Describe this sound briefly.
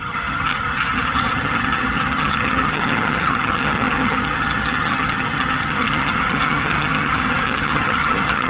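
Onboard sound of a Yokomo DRB electric 1/10 RC drift car driving and sliding on asphalt: a steady noisy rush from its drivetrain and tyres, with scattered knocks and rattles.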